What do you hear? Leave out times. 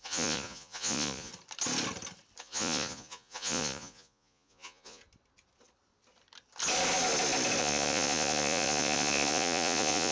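Pocket bike's small two-stroke engine being pull-started: three bouts of rapid cranking on the recoil starter with pauses between them.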